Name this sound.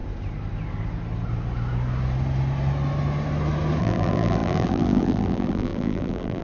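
vehicle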